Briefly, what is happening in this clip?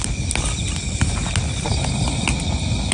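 Firewood crackling and popping in a folding fire pit: irregular sharp snaps over a low rush of burning.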